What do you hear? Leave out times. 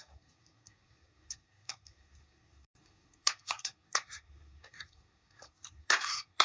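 Metal spoon scraping and clinking against metal serving dishes as food is dished out.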